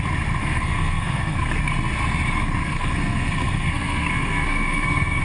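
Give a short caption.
Several Harley-Davidson V-twin police motorcycles running at low speed close together, heard as a steady low engine rumble from a camera mounted on one of the bikes.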